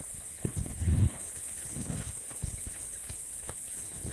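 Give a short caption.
Red-hot metal ball sizzling as it sinks into a block of mozzarella cheese, a steady high hiss.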